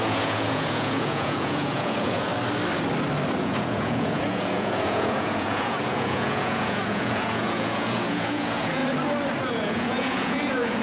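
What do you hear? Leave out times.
A pack of dirt-track hobby stock race cars racing. The engines form a continuous loud wall of sound, their pitch rising and falling again and again as the cars accelerate and back off through the laps.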